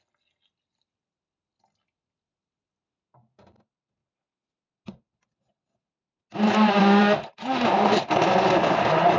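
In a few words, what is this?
hand blender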